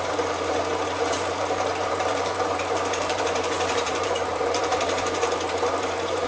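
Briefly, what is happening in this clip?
Cine film projector running: a steady mechanical whir with a few faint clicks.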